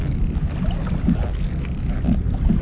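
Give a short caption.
Steady low wind rumble on the microphone aboard a fishing kayak at sea, with scattered small clicks and knocks throughout.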